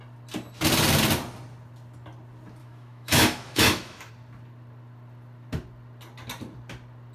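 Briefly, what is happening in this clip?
Cordless drill/driver running in five short bursts.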